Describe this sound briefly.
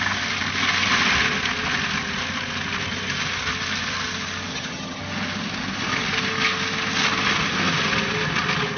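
Forestry mulcher running under load, its engine holding a steady low hum while the mulching head shreds a standing bush.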